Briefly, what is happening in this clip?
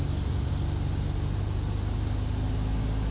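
Propeller and fuel-injected four-cylinder Lycoming IO-360 engine of a Mooney M20F, a steady drone heard from inside the cabin on approach.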